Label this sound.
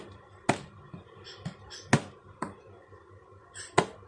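clicks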